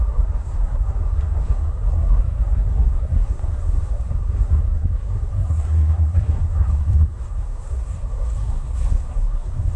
Agn s at work St Bruno RadioFreeRobots